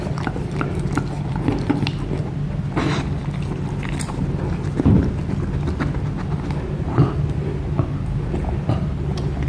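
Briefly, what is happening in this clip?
Dog licking and chewing at a rubber Kong food toy to get the food out: quiet, irregular smacks and clicks, with a few louder ones.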